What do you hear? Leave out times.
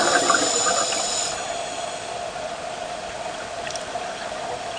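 Scuba diver's regulator exhaust bubbles recorded underwater.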